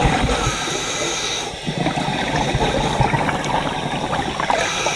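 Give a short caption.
Scuba regulator breathing heard through an underwater camera housing.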